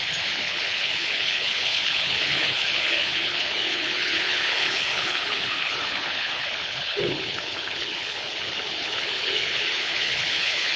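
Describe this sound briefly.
Steady hiss of rain and traffic on a wet city street.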